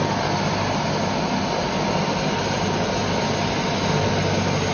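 Loud, steady engine-like noise with a constant low hum, unchanging throughout.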